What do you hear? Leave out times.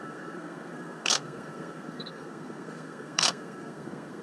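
Canon DSLR taking four shots in a row: each time a short high focus-confirmation beep.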